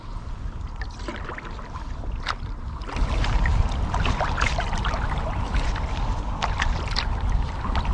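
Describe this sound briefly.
Sea kayak being paddled on choppy water: the carbon paddle blades dip and splash and water drips and laps against the hull in many small irregular splashes.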